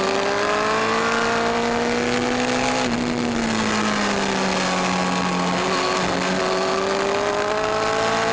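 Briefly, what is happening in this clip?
Suzuki GSX-R1000 K1's inline-four engine at track speed, heard from the bike's own onboard camera under heavy wind rush. The engine note falls away several times as the bike slows for corners and climbs again as the throttle opens.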